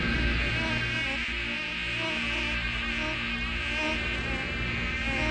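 A swarm of mosquitoes buzzing: many high whines wavering and overlapping, over a steady low hum.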